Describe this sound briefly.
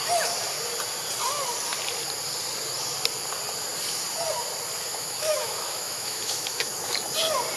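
Steady high-pitched insect chorus, with a few short clicks and several faint brief calls scattered through.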